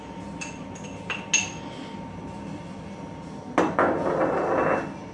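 A metal spoon clinking a few times against a glass jar and a cast-iron pot as brown sugar is spooned in. About three and a half seconds in, a sharp knock is followed by about a second of louder rustling noise.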